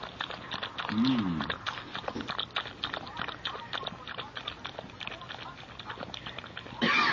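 Shih-Tzu mother licking and lapping at her newborn puppy's birth sac: a steady run of small wet clicks and smacks. Near the end comes a short, loud cough-like burst.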